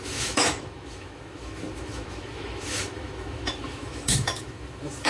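A stainless steel saucepan of water being set onto a gas stove burner. It gives a few sharp metal clinks and knocks against the pan supports, the loudest just under half a second in and two close together near the end.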